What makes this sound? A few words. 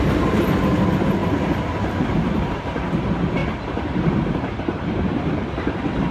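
train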